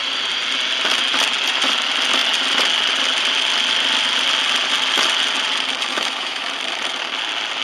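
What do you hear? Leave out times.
Emax Interceptor FPV RC car driving on a hard tiled floor, recorded from its onboard camera.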